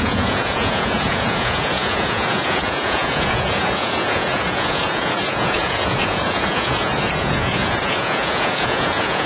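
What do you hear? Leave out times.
Steady rain falling and splashing on the street, an even unbroken hiss.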